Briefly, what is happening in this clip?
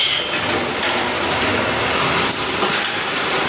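Automatic rice-grain vacuum packing machine running: a dense, continuous metallic clatter of clicks and knocks.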